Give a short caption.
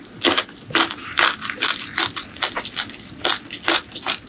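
A person chewing crunchy food close to the microphone, with mouth closed.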